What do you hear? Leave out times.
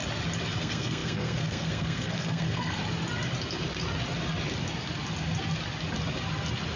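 Diced onion, garlic and sliced Chinese sausage sizzling gently in oil in a pan, a steady crackle with small scattered pops.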